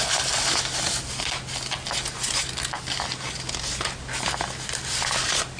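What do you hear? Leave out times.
Paper banknotes rustling and crinkling as a stack of bills is handled and slid into a clear plastic binder pocket, in a run of short, irregular rustles and ticks. A faint steady low hum sits underneath.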